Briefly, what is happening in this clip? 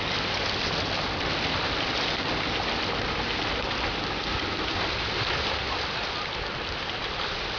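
The 165 hp MerCruiser straight-six inboard of a 1971 Silverline tri-hull boat running under way. Its note shifts a little in pitch.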